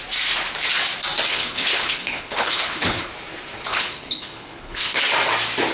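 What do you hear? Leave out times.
Wet paint brush scrubbing back and forth over a bare cement slab ceiling in quick repeated swishing strokes, wetting the concrete down before plastering.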